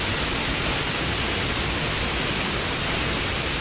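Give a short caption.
Waterfall in flood, a steady rushing of heavy, swollen water pouring over rocks.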